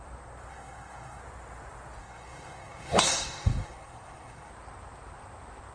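A golf club swung hard through the air: one sharp swish about halfway through, followed half a second later by a low thud.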